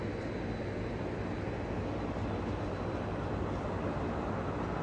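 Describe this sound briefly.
Steady low rumble and hum of a passenger train standing at a platform with its engine running.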